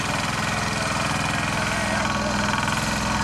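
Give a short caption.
Yağmur YET-510 walk-behind tiller's engine running steadily while its rotary tines till the soil.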